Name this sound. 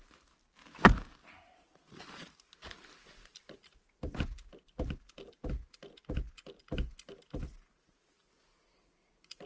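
impact driver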